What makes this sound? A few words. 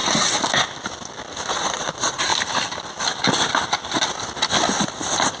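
footsteps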